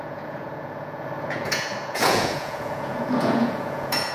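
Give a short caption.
An automatic honey extraction line running: the Boutelje honey loosener and its frame conveyor give a steady machine hum, with frequent irregular metallic clacks and knocks as the wooden comb frames are moved and worked.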